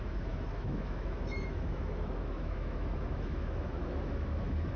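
Steady low rumble of a harbour tug's diesel engine working alongside a ship, with wind buffeting the microphone.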